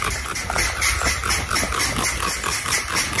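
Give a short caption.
Hand trigger spray bottle spritzing a fine mist onto a galvanized corrugated roofing sheet.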